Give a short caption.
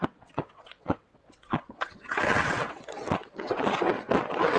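Close-miked chewing of powdery freezer frost: a run of sharp, irregular crunches and crackles.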